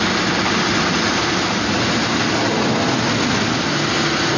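Steady rushing air noise with a faint low hum from ventilation running.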